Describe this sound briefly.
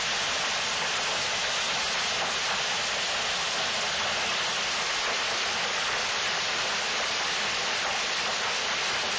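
Hailstones and heavy rain falling hard, a loud steady hiss of countless small impacts on the ground and a wooden deck.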